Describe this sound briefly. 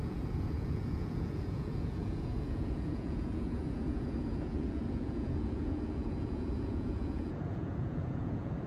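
Steady rumble and rushing air of an Airbus A380 cabin in flight: engine and airflow noise heard from inside the aircraft, strongest in the low end.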